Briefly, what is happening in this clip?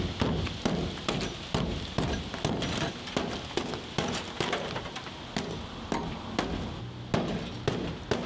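Hammer blows breaking out the old windshield glass of a 1956 Volkswagen single-cab pickup.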